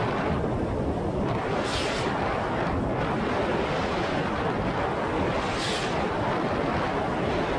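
Jet ski running underway, its engine and hull noise merged with heavy wind buffeting on the bow-mounted camera's microphone into a steady dense rumble. Two brief hisses stand out, about one and a half and five and a half seconds in.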